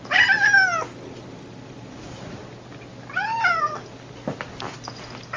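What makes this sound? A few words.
cat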